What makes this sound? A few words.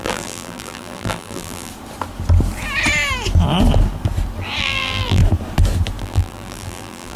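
cat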